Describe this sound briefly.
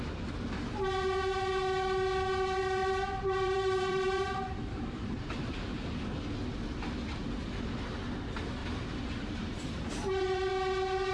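GE D10E-250 diesel locomotive sounding its one-note horn.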